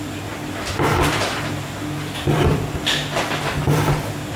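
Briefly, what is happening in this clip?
Hand embroidery.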